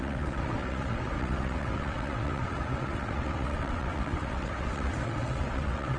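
Hair dryer blowing steadily on damp hair: an even rushing noise with a low hum.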